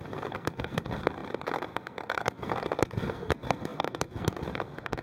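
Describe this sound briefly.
Star mine fireworks: a dense, continuous barrage of aerial shell bursts and crackling.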